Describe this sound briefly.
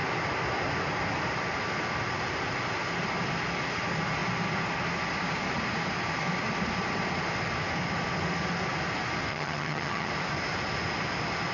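Metro train running through a tunnel, heard from inside the car: a steady rumble of wheels on rails with a constant high whine over it. In the first moment a train on the other track rushes past.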